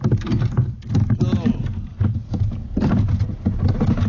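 Repeated knocks and clicks of gear being handled against a plastic fishing kayak, over a low rumble. A brief voice sound comes about one and a half seconds in.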